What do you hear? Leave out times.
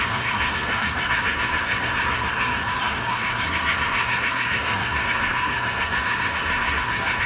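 Model railroad boxcars and caboose rolling past on track: a steady whirring rumble of small metal wheels on rail, with a constant thin whine.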